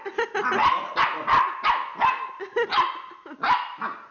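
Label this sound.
dog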